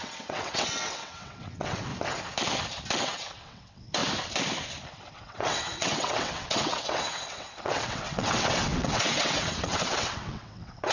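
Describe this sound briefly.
Semi-automatic pistol shots fired in quick strings during a practical shooting stage, broken by a few short pauses. After some shots a steel target rings briefly.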